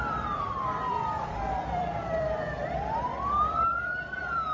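A siren wailing in long slow sweeps: its pitch falls for about three seconds, climbs back, and starts falling again near the end, over the noise of a crowd.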